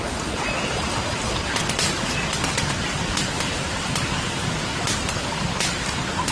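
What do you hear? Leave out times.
Cooking oil sizzling on a hot stone slab over a wood fire.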